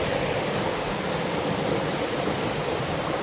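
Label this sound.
stream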